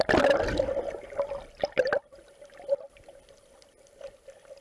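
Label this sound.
water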